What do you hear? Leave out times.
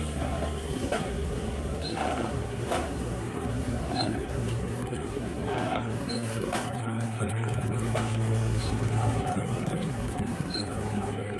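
Office copier humming steadily while its touchscreen panel is pressed, with several short sharp clicks as menu buttons are tapped.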